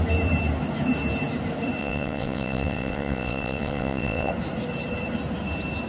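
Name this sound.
insects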